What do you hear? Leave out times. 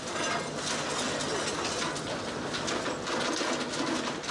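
Stone-crushing plant machinery running: a steady mechanical rumble with constant clattering and knocking of rocks through the crusher, chute and conveyor.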